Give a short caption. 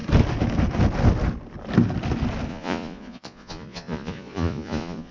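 A hand hammer chipping ore out of a rock face.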